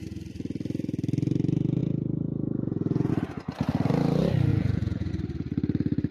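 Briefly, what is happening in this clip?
1980 Honda XR500R's single-cylinder four-stroke engine running as the dirt bike is ridden, revs rising and falling.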